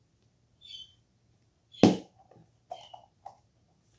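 Hollow plastic blind-box capsules being twisted and pulled apart by hand: small clicks and creaks of plastic, with one sharp snap as a capsule pops open about one and a half seconds in.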